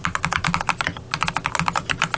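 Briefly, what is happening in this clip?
Typing on a Royal Kludge RK98 mechanical keyboard fitted with lubed Gateron Yellow Pro linear switches, a three-layer tape mod and XDA-profile keycaps. A few scattered key clicks.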